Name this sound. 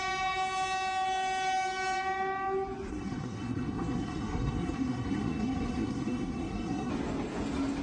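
train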